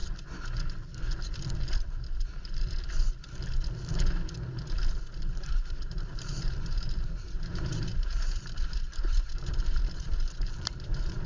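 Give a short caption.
Mountain bike descending fast over a rough trail: tyres crunching over dirt and stones and the chain and frame rattling continuously, under a low rumble of wind on the helmet or bike camera's microphone.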